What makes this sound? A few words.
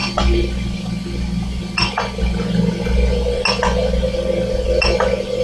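button click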